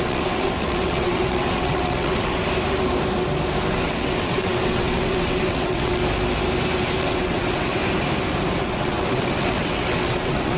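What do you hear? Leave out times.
Dog food production line machinery running: a steady, unbroken mechanical noise with a constant hum.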